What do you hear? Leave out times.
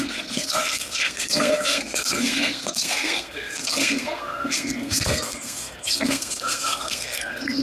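Trading cards being handled and flicked through by gloved hands: faint rustling with scattered small clicks and snaps of card stock.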